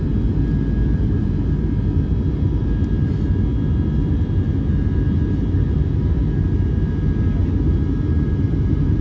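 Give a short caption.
Boeing 757-300 jet engines at low taxi thrust, heard from inside the cabin over the wing: a steady low rumble with a faint steady whine above it.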